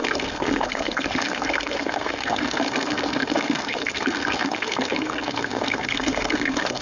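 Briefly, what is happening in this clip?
Steady rush of running water, unchanging throughout.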